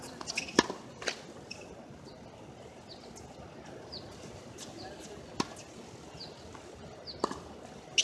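Tennis ball rallied on a hard court: sharp pocks of racket strikes and ball bounces every second or two, the loudest about half a second in and a pair near the end.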